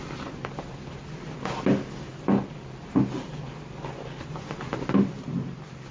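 Handling noise as a canvas-and-leather handbag is drawn out of its cotton dust bag: fabric rustling with four sharp knocks between about one and a half and five and a half seconds in, over a faint steady hum.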